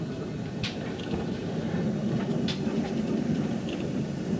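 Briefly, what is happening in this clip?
BR (Western) 0-6-0 pannier tank steam locomotive standing with steam up: a steady low rumble and hiss, broken by four sharp metallic clicks.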